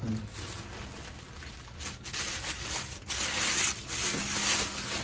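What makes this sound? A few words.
plastic wrap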